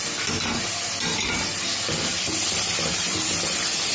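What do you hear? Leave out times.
Masala paste frying in oil in a metal pan, sizzling as ground spices are added and stirred in with a wooden spoon.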